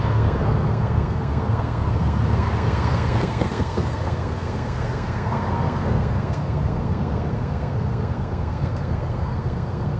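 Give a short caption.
Cuyahoga Valley Scenic Railroad diesel locomotive 2348 running with a steady low engine hum as the passenger train moves slowly. A few brief noisy surges rise over it.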